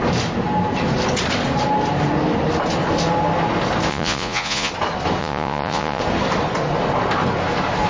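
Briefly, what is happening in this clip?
Tram ride heard from inside the car.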